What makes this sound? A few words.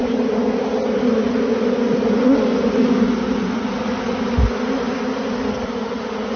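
honeybees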